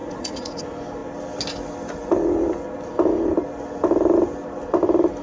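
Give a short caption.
Mini lathe's four-jaw chuck being set up by hand: a few sharp metal clicks as a spanner works the jaw screws.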